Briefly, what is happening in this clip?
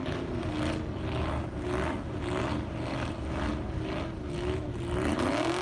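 Car engine revving hard through a burnout, the rear tyres spinning and smoking.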